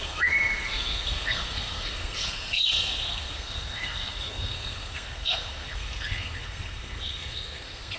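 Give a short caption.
Birds chirping and calling over a low rumble, with short calls and a few sweeping notes.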